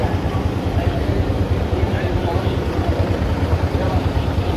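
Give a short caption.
Outdoor street background: a steady low rumble with faint voices in the distance.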